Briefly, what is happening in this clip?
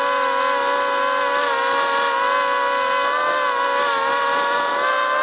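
Quadcopter drone's electric motors and propellers whining steadily, heard from right under the rotors.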